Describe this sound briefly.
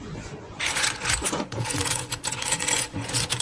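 Loose plastic Lego bricks clattering and clicking as hands rummage through a pile and fit bricks together. The sound comes in busy spells of dense rattling.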